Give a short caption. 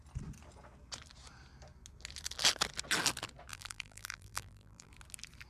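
Foil wrapper of a Pokémon trading card booster pack being torn open and crinkled by hand, in several short tearing bursts.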